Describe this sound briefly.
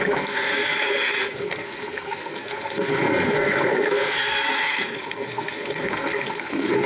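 Scuba diver breathing through a regulator, heard underwater.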